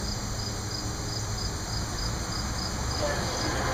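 A cricket chirping steadily, short high chirps about twice a second, over a faint low hum.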